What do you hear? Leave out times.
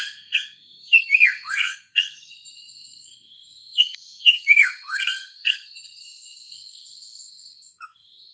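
Birds calling in forest undergrowth.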